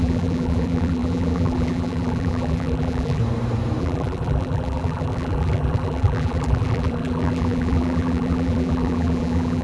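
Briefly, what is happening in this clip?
Transit bus engine and drivetrain running under way, heard from inside the bus, with a steady whine over the engine's rumble.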